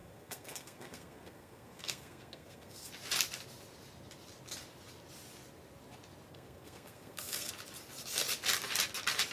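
Bible pages being turned while looking for a passage: a few single soft page turns, then quicker flipping and rustling of the thin paper over the last few seconds.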